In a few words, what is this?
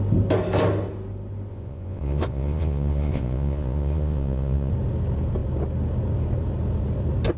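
machine hum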